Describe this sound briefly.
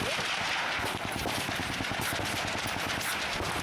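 Continuous automatic gunfire from several machine guns firing at once along a firing line, shots overlapping with no pause.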